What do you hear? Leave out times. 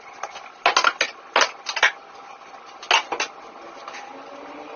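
Irregular sharp knocks and clatters, about a dozen, from a broom being worked over a hard tiled floor and knocking against the floor and furniture. They come in two bunches.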